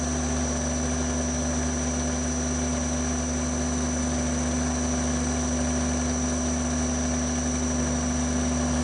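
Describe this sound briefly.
Cummins 6BT5.9 six-cylinder 5.9-litre diesel power unit running steadily, with a steady high-pitched whine over the engine note.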